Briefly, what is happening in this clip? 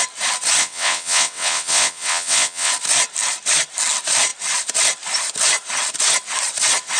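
Silky Katanaboy 500 folding saw cutting through a thick pine trunk in long, fast, even back-and-forth strokes.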